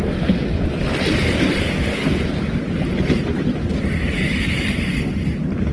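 Wind buffeting the microphone over sea water lapping at the shore, a steady low rumble, with a few second-long stretches of higher hiss.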